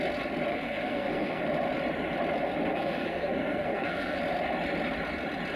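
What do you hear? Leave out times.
Diesel engine of an LDE2100 (060-DA) diesel-electric locomotive, a Sulzer twelve-cylinder, running steadily as it hauls a freight train of tank wagons slowly toward the station.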